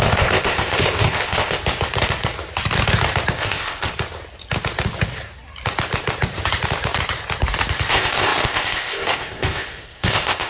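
Blank-firing machine guns and small arms in a mock battle: rapid bursts of sharp cracks with a few brief lulls, over a low rumble.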